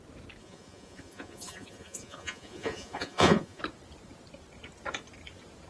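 Close-up chewing and small wet mouth clicks from eating saucy chicken wings, with scattered short smacks. About three seconds in there is one louder thump.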